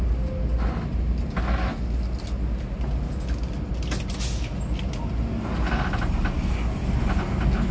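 Intercity bus under way, heard from inside the passenger cabin: a steady low engine and road rumble, with a few brief hissing flares.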